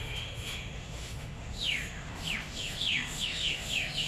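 A bird calling in a run of quick falling whistled notes, several a second, starting about halfway through and growing louder.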